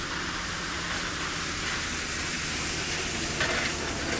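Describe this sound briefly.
Municipal street-cleaning vehicle running.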